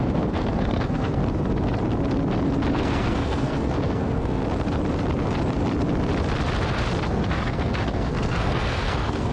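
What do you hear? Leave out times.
Heavy wind buffeting on the microphone of a motorcycle ridden at highway speed, with the bike's engine and tyre noise running steadily underneath.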